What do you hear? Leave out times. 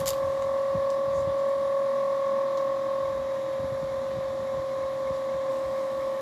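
A steady machine hum holding one mid-pitched tone with a fainter, higher tone above it, with a few light clicks and knocks now and then.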